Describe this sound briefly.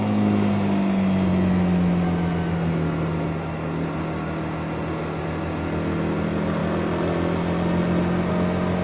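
Suzuki GSX-S150 single-cylinder engine heard from the saddle while riding.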